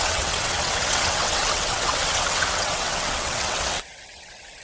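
Waterfall rushing, as recorded on Earth. About four seconds in it cuts abruptly to a much quieter, thinner version of the same sound, processed by software to simulate how a waterfall would be heard on Titan.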